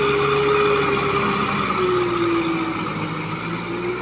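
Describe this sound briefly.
Kubota M6040SU tractor's diesel engine running under load as its rotary tiller churns through flooded paddy mud.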